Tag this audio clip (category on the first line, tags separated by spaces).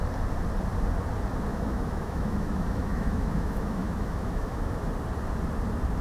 Soundscapes > Nature
field-recording phenological-recording meadow raspberry-pi natural-soundscape alice-holt-forest nature soundscape